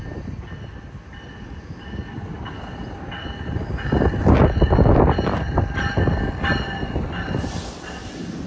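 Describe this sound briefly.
NJ Transit commuter train, led by a Multilevel cab car, arriving and slowing along the platform.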